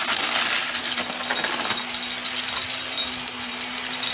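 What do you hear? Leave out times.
Shark upright vacuum cleaner running over carpet, sucking up a scattered pile of small hard bits and lint that rattle and crackle through the nozzle in dense runs of clicks over the motor's hum.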